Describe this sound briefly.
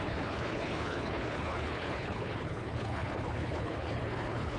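Low, steady engine drone of a passing general cargo ship, under an even rushing hiss.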